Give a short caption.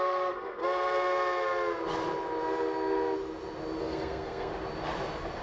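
Multi-note chime steam whistle of a geared logging steam locomotive sounding several blasts.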